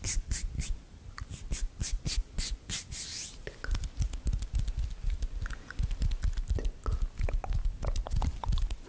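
Hands rubbing together right at a microphone in even hissing strokes, about three a second, with one longer swish near the middle. Then the fingers move and brush close to the mic in a quicker run of soft clicks, crackles and low thumps.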